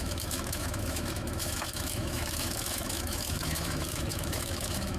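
Paper food wrapper crinkling and rustling in the hands as it is unfolded, with a sharper crackle about two seconds in. Under it runs the low, steady hum of the car idling.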